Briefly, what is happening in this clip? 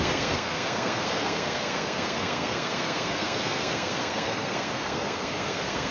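Steady rushing noise of ocean surf breaking on a reef, a constant wash that swells a little now and then.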